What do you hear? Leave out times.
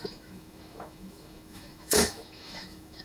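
Steel-tip darts striking a Winmau bristle dartboard.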